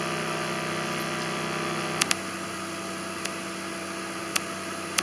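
A small tweeter wired through a capacitor as a clipping detector gives off a steady buzzing hum from a 32 Hz test tone. Its sound means the amplifier's output is reaching the point of clipping. A few short clicks come partway through.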